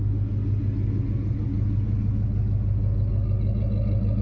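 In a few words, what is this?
car engine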